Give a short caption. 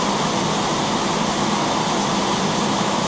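Steady mechanical background noise: an even rushing hiss with a constant low hum, like a running fan or air handler. Laying the film on the water makes no distinct sound.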